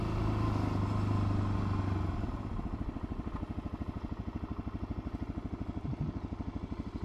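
Suzuki DR-Z400's single-cylinder four-stroke engine, first running steadily as the bike rolls along, then from about two and a half seconds in dropping to a slow, even putter of about a dozen firing pulses a second as the bike slows towards a stop.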